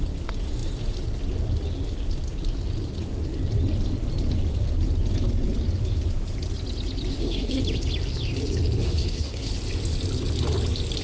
artificial pond, gutter
recorded june 1, 2008 - project: "hasenbrot - a private sound diary"